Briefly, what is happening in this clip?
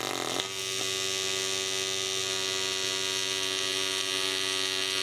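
AC TIG welding arc on aluminium, run with the adjustable amplitude turned up to about 40–45%: after a soft hiss.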